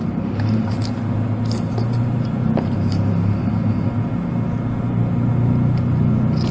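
A steady low hum, with a few faint small clicks and scrapes as a chip on its adapter and a jumper wire are pushed into a plastic solderless breadboard.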